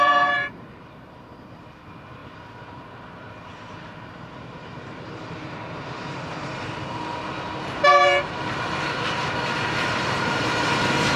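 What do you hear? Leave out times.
Two NR-class GE Cv40-9i diesel-electric locomotives approaching on a container train.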